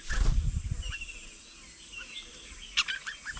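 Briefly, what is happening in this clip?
Several small birds chirping and calling, short notes coming one after another.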